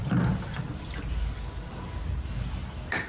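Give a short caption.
Dirty water trickling and dripping out of the opened drain-pump filter of a front-loading washing machine into a container.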